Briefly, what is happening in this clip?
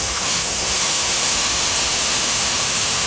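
Automatic trouser-hemming machine (VI.BE.MAC 3022BHE) running with a steady mechanical noise.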